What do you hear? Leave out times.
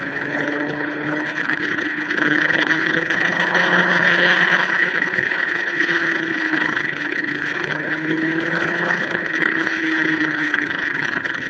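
Motorcycle engine accelerating and easing off through a run of bends, its pitch rising and falling several times, over a steady rush of wind.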